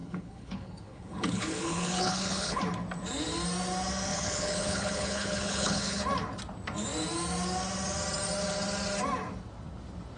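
Battery-electric forklift's hydraulic pump motor whining in three runs of two to three seconds each, with short breaks between, as the raised mast and forks are moved; it goes quieter near the end.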